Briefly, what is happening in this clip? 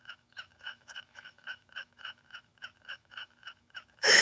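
A woman sobbing.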